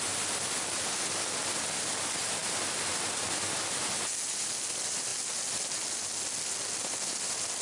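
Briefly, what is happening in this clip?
Steady rain falling together with the rush of a rain-swollen creek: a dense, even hiss whose tone changes abruptly a few times.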